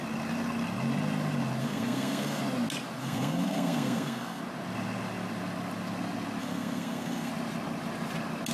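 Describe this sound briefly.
Lamborghini Gallardo LP560-4 Spyder's V10 engine idling as the car creeps down a transporter ramp.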